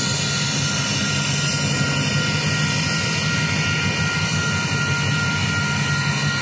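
San Joaquin Valley Railroad diesel locomotives passing slowly through a grade crossing, their engines running steadily, while the crossing's warning bell rings without a break.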